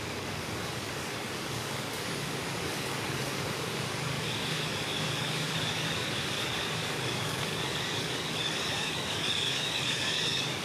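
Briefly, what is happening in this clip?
Steady outdoor background noise.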